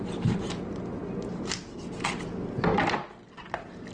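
Boning knife scraping and cutting against bone and joint in a raw turkey as the wing joint is worked free: a few short scrapes and clicks, the loudest about three seconds in.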